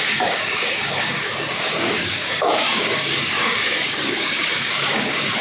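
Steady, quiet sizzling of sliced brinjal, onion and tomato frying in oil with chilli and turmeric powder in a nonstick pan, as the masala is sautéed until its raw smell cooks off. A soft knock of the wooden spatula against the pan about halfway through.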